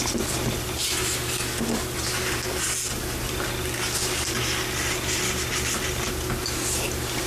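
Paper cut-outs rustling as they are handled and laid onto tinsel-trimmed wreaths, in short scattered bursts, over a steady low hum.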